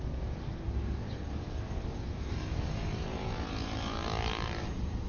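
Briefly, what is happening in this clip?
Steady rumble of city traffic.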